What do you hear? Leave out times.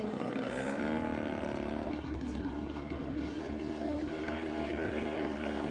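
The 180cc ZDZ gas engine of a large radio-control aerobatic plane in flight.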